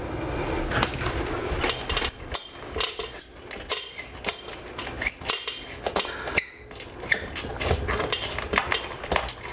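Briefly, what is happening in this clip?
Power drill running in short bursts into the wall at the TV mount bracket, amid many clicks and knocks of hardware being handled.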